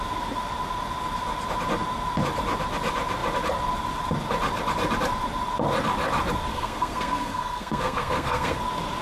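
Soft pastel rubbing and scratching across textured pastel paper in short, faint strokes, with a few soft knocks, the sharpest about five and a half seconds in.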